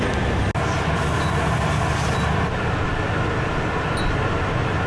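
Steady low rumble of machine noise, like ventilation or equipment running, broken by a momentary dropout under a second in.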